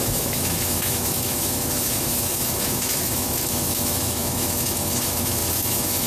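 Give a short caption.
Ahi tuna steaks sizzling in hot oil in a stainless frying pan, a steady hiss with scattered sharp pops, over a faint steady hum.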